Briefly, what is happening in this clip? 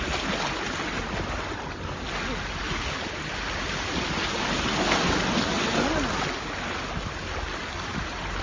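Sea waves washing against a rocky shore, swelling and easing several times, with wind rumbling on the microphone.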